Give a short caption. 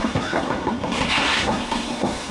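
Sheep feeding on vine prunings at a wooden feeder: leaves rustling and being torn off and chewed, with many scattered clicks and knocks.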